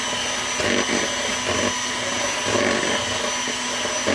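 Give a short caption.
Electric hand mixer running at one steady speed with a constant whine, its beaters whipping egg yolks and melted butter in a plastic bowl, with occasional clicks.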